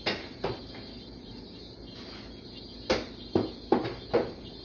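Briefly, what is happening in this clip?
About eight sharp kitchen knocks and clicks.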